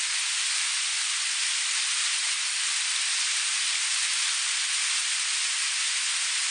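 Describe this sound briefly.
Steady rushing water of a river and waterfall, an even hiss with no distinct events.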